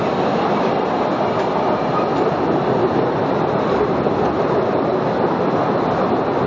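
Small electric cave train running along its track, heard from aboard: a steady noise of wheels on the rails and rattling carriages.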